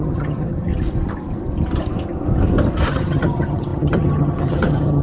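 Wind buffeting the microphone and water sloshing around the hull of a small boat drifting with its motor off, with scattered small clicks and knocks.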